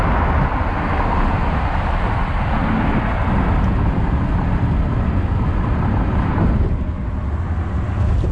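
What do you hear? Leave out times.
Steady road noise of a car driving at highway speed, heard from inside the cabin.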